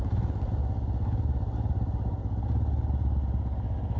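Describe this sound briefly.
Royal Enfield Himalayan's 411 cc single-cylinder engine running under way.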